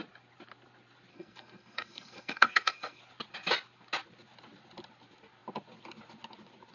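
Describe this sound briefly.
Screwdriver driving the screws that fasten a plastic blank cover plate onto a plastic electrical box.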